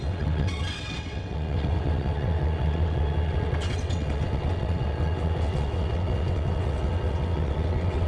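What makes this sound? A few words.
diesel locomotive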